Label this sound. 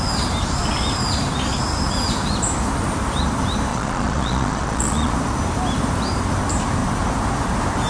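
bird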